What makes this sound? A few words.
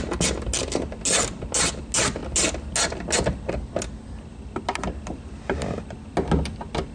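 ratchet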